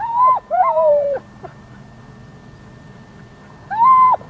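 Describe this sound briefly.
A dog whining in two bouts of short, high, arching whines.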